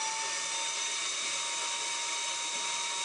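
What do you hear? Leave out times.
Bolde Smart Hoover Aquaman wet-dry floor cleaner's suction motor running on low speed with the airway plugged by hand.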